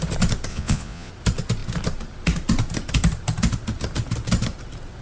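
Typing on a keyboard: a quick, irregular run of key clicks.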